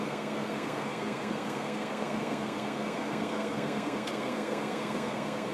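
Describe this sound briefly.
Steady hum of air conditioning and cooling fans, with a constant low tone.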